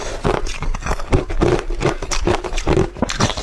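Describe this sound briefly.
Chunks of hard ice being bitten and chewed, a rapid run of sharp crunches close to a clip-on microphone.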